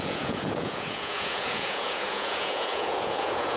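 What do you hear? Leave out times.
Boeing 737-800's CFM56-7B turbofan engines running at taxi power.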